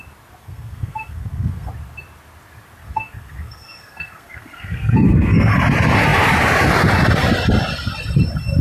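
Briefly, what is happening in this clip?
Street traffic passing through a city intersection.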